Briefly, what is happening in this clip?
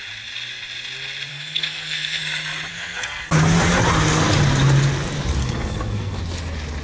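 Car engine revving hard and dropping back again and again as a car is driven quickly around a cone course in an autotest.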